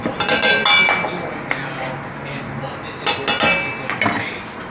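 Sharp clinks and knocks on a stainless steel cooking pot in two quick clusters about three seconds apart, the metal ringing briefly after each.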